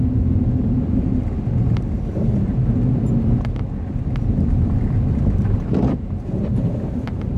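Inside the cabin of a Honda car driving on a snow-covered road: a steady low rumble of engine and tyres, with a few sharp clicks and knocks, the loudest about six seconds in.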